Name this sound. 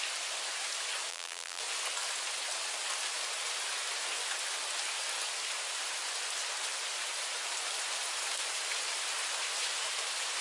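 rain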